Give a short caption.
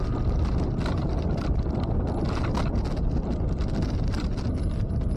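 Wind rumble on the microphone and rolling road noise from riding along a paved trail, with frequent clicks and rattles.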